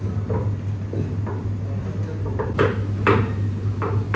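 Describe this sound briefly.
Metal bowls and utensils clinking and knocking irregularly as dishes are handled and filled, over a steady low hum.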